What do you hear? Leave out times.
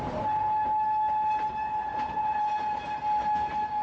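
Small children's railway train rolling along the track, heard from an open carriage, with the clatter of the wheels. A steady high-pitched squeal holds for most of the time and breaks off briefly a few times.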